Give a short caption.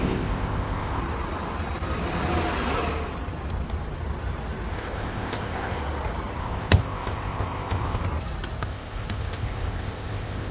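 Steady low rumble of background machinery, with occasional light knocks and taps as hands stretch, fold and set down dough on a stainless steel table.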